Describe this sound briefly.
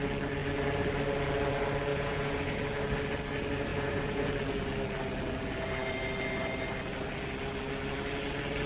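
Paramotor engine and propeller running steadily in flight, heard from the pilot's seat.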